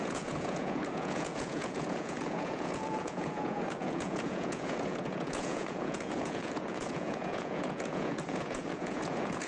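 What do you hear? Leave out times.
Many fireworks and firecrackers going off at once in a dense, unbroken crackle.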